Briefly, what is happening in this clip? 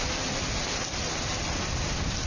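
Heavy rain pouring down: a loud, steady hiss with a low rumble underneath.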